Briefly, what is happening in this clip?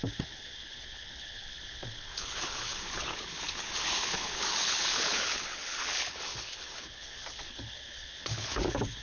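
Steady high-pitched insect drone, with scattered sharp knocks and cuts of a knife and cleaver working on a wooden board and a green stalk.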